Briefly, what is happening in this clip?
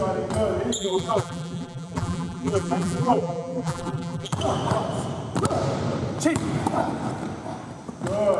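Basketball dribbled hard on a hardwood gym floor, a run of sharp bounces, with voices talking in between.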